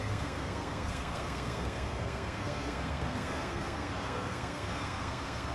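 Steady background din with a low rumble, like a busy city's traffic and ambience; no single sound stands out.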